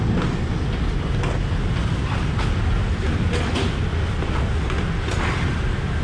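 Scattered sharp knocks of a knife cutting a melon on a plastic cutting board, about ten in all, over a steady low rumble.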